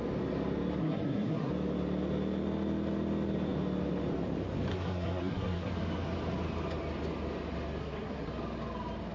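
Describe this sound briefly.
Polaris RZR side-by-side under way on a dirt road: its engine drones continuously.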